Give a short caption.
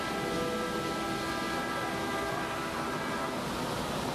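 A broad rumbling noise.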